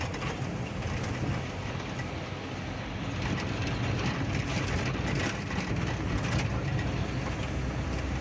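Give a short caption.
Inside the cab of a moving sugarcane truck.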